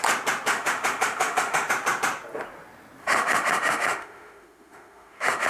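M4-style airsoft rifle firing on full auto in three bursts, a rapid, even clatter of about ten shots a second: a long burst of about two and a half seconds, then two short ones.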